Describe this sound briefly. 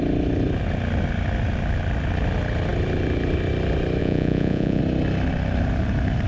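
KTM 1290 Super Adventure S's V-twin running through a Remus 8 exhaust while riding on the open road.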